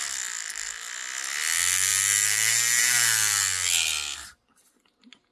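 Green Stuff World cordless handheld paint shaker running empty with its large adapter fitted. Its motor whine rises in pitch and loudness, then falls and stops about four seconds in. The vibration that can be heard with no bottle in it is taken as part of how the mixer is built to work.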